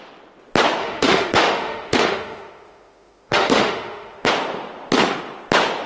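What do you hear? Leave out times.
VC 'Supreme Meteor Rain' firework cake firing.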